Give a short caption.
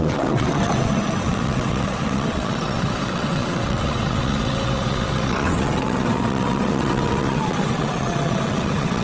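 JCB 3DX backhoe loader's diesel engine running while its loader and backhoe hydraulics are worked.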